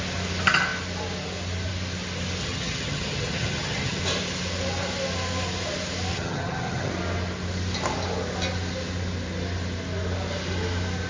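Steady roar of a gas burner under a pot of chicken and liver boiling in its juices, with a sizzling hiss over it. A sharp clack about half a second in and a few lighter clicks later.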